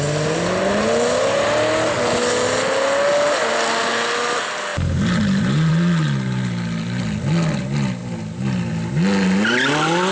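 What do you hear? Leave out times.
High-performance sports cars accelerating hard away one after another, each engine climbing through the revs and dropping back at the gear changes; among them a Porsche 911 GT3 RS flat-six and a BMW M3 GTS V8.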